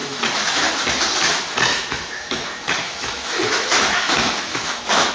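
Children's bare feet thudding and shuffling on foam martial-arts mats as they dodge sideways: irregular soft thumps, tailing off near the end.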